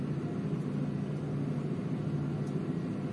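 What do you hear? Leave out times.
Tractor engine running steadily at a constant pitch under the load of ploughing, loud and unchanging throughout.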